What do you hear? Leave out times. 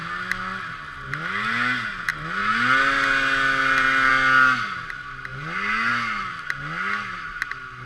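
Polaris Assault 144 snowmobile's two-stroke engine revving up and down over and over as the throttle is worked, heard from the rider's seat.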